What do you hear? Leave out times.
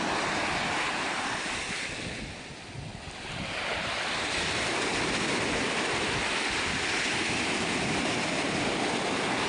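Ocean surf breaking and washing up a sandy beach in slow surges.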